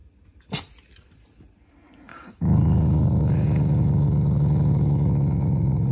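Black Shiba Inu growling while being petted on the head: one low, steady growl that starts about two seconds in and is held for about four seconds, after a single faint click. It is a playful, affectionate growl, not an angry one.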